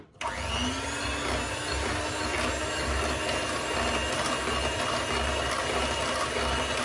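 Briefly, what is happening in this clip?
A small electric motor, like that of a household appliance, starts after a few clicks.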